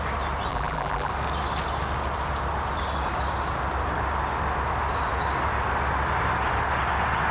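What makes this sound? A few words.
birds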